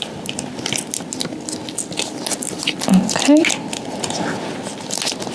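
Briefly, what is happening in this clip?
Close-miked rustling, crinkling and clicking from a speculum and exam drape being handled.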